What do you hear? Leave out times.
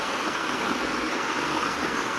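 Shallow river stream flowing, picked up by an underwater camera: a steady rushing of water.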